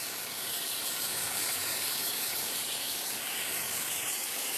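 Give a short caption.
Aerosol hornet-insecticide can spraying a continuous jet, a loud steady hiss.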